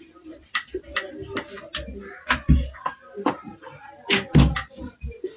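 Rolling pin clicking and knocking on a marble rolling board as dough is rolled out into a roti: irregular sharp clicks with a few dull thumps, the loudest a little over four and a half seconds in and near the end.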